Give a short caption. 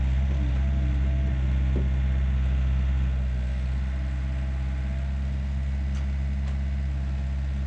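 Yanmar mini excavator's diesel engine running steadily, with a few sharp knocks as it loads logs onto a wooden trailer.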